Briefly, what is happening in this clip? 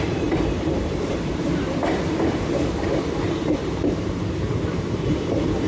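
Express train coaches running at speed, wheels clicking irregularly over rail joints and points, heard from an open coach door.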